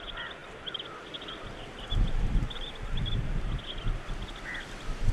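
Outdoor ambience of small birds chirping, with rapid high chirps throughout and a few lower call notes. A low wind rumble comes in about one and a half seconds in.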